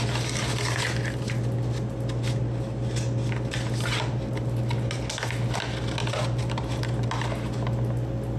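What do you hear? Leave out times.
Plastic blister packaging of a baby teether crinkling and clicking in scattered bursts as it is handled, over a steady low hum.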